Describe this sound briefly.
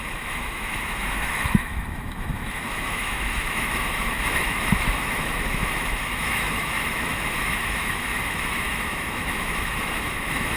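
Steady rush of wind over a bike-mounted camera's microphone as a road bike descends at speed.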